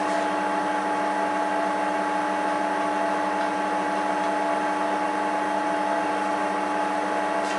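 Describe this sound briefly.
Homemade lathe running: an electric motor drives the spindle's stepped pulley by belt, giving a steady hum with a couple of fixed tones.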